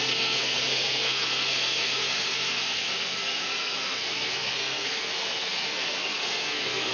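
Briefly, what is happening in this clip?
OGAM PO-340 crawler-feed multi-rip saw running with a steady, loud whir and a constant hum that holds unchanged throughout.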